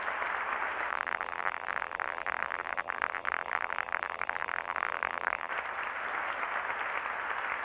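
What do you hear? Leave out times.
Sustained audience applause.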